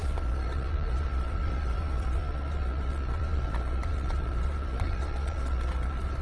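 Knife blade scraping the spines off a prickly pear cactus pad (nopal) in repeated light strokes, heard as scattered faint scrapes and clicks. A steady low hum with a thin high whine runs underneath and is the loudest sound.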